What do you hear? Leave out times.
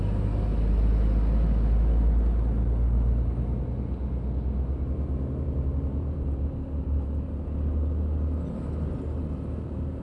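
Road traffic in a jam, heard from a motorcycle: engines running steadily at low speed.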